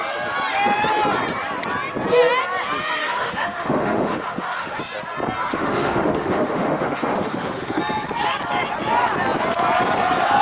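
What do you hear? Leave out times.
Several voices calling out and shouting encouragement to the runners from the trackside, overlapping one another with no clear words.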